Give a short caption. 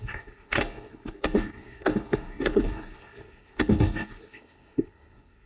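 A dozen or so sharp, irregular clicks and taps from hands working a computer close to the microphone, as while fighting a screen share that will not start.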